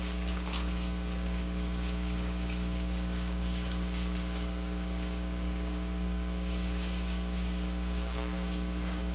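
Steady electrical mains hum: a low, unchanging buzz with evenly spaced overtones.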